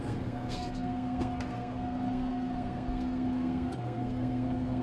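Steady machine hum from workshop equipment, made of a low drone and a couple of higher steady tones that shift slightly about four seconds in, with a few faint light clicks.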